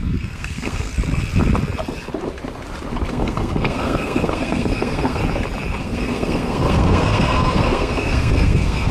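Mountain bike rolling fast down a dirt trail covered in dry leaves: tyre noise over leaves and dirt, with the bike rattling over bumps and wind rumbling on the microphone. It gets louder from about six and a half seconds in as the speed picks up.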